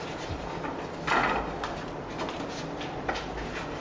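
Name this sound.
wooden furniture parts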